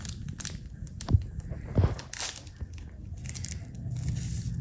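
A foil seasoning packet crinkling and being torn open in the hands over a cup of instant noodles. It gives a few sharp crackles among softer rustling.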